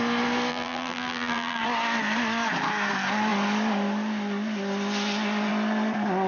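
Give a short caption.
Rally car engines revving hard, the pitch climbing and dropping again and again through gear changes and lifts, with tyre squeal as the cars slide through the turns.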